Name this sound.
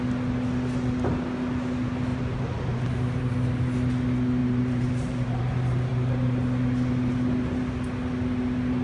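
mechanical hum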